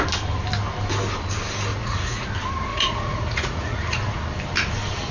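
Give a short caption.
Two people eating rice and pork with their fingers: scattered mouth clicks and lip smacks from chewing, over a low steady hum.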